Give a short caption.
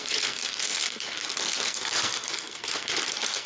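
Wrapping paper being ripped and crumpled by hand as a present is unwrapped: a dense, irregular run of crinkling and tearing.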